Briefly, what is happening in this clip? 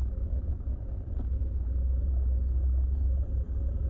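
Wind buffeting an action camera's microphone on a moving bicycle: a loud low rumble, with scattered small clicks and rattles.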